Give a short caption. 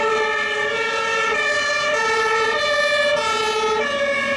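German two-tone fire-engine sirens sounding together, several of them at once, each alternating between a high and a low note and out of step with the others, over the rumble of truck engines and traffic.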